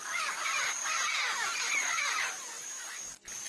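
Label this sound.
macaw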